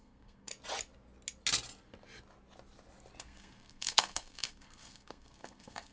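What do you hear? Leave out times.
Clear plastic shrink wrap being torn off a boxed set of trading cards and crinkled in the hands.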